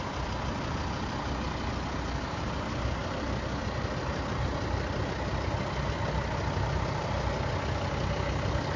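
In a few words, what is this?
diesel car engine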